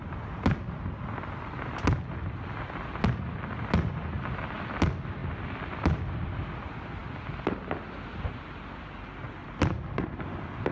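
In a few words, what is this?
fireworks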